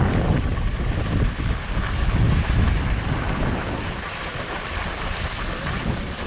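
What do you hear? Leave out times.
Wind buffeting the microphone while skiing fast downhill, with the hiss and scrape of skis running on hard-packed, tracked snow.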